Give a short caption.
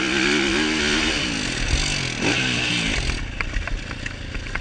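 Yamaha SR500 single-cylinder four-stroke motorcycle engine being ridden, revving up and falling back again and again as the throttle opens and closes.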